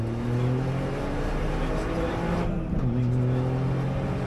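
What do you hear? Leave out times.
Toyota GR Yaris rally car's 1.6-litre turbocharged three-cylinder engine at full stage pace.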